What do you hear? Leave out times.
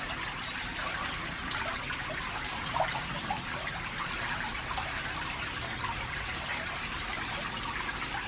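A shallow stream trickling and babbling over stones in a concrete-walled channel, under a steady low rumble of traffic from a busy road and bridge nearby.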